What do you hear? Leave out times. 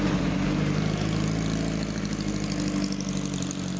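Bizzarini 5300 GT's Chevrolet V8 racing engine running at idle.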